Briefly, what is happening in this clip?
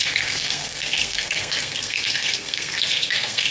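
Pork leg deep-frying in hot oil in a wok: steady sizzling with frequent small crackles and pops.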